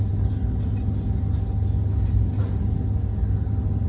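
Steady low mechanical hum of running machinery, with a faint click about two and a half seconds in.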